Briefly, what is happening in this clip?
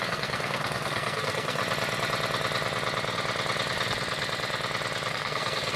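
Petrol engine of a soil compactor running steadily.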